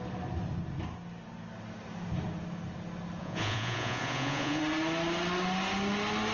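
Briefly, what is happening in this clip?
Ferrari F12's naturally aspirated 6.3-litre F140 V12, remapped for higher-octane, higher-ethanol fuel, running on a chassis dynamometer. It idles.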